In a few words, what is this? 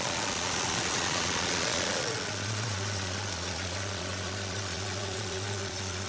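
car engine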